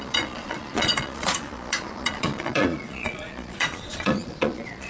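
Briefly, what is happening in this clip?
Socket ratchet clicking and steel tools clinking in a string of irregular sharp strokes as a front driveshaft hub nut is tightened on a classic car. The nut had not been done up tight enough, the cause of the wheel trouble.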